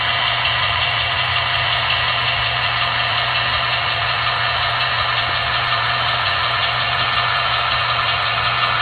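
Zimo sound decoder in a Roco model DSB My diesel locomotive playing its diesel engine sound through the model's small loudspeaker, running steadily at an unchanging idle.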